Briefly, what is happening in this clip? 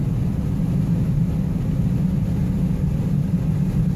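Steady low road and engine hum of a moving car, heard from inside the cabin.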